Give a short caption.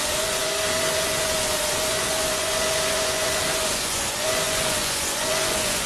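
Belt grinder running with a steady whine and hiss as a forged steel knife blade is ground against the belt.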